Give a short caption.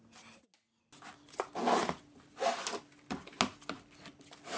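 A motorhome drives past.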